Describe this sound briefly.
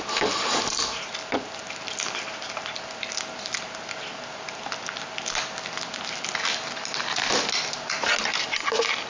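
Cats chewing and crunching dried sardine treats.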